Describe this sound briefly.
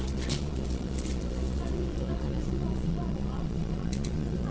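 Alexander Dennis Enviro400 diesel double-decker bus running under way, heard from inside the passenger saloon.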